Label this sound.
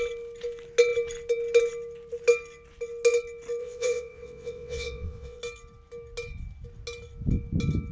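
camel bell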